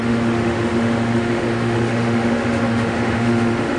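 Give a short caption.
Steady mechanical hum over an even rushing noise, with no change in pitch or level.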